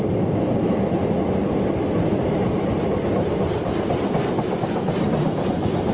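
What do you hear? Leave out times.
Empty container flat wagons of a long freight train rolling past, their wheels clattering steadily over the rails.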